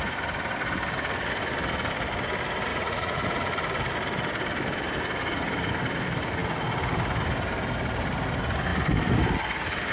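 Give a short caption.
Chevrolet 454 big-block V8 idling steadily.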